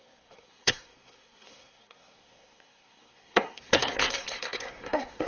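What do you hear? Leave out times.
Sharp knocks and taps against a wooden tabletop.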